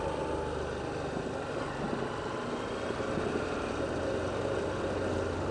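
A motor vehicle's engine running steadily at low speed: an even, low drone with no sudden events.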